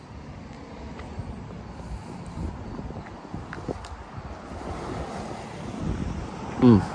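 Low, steady outdoor rumble with a few faint clicks, and a short voiced sound near the end.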